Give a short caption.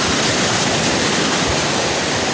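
Sea surf washing onto a sandy, rocky shore.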